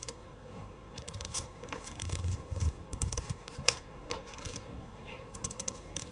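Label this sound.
pouring water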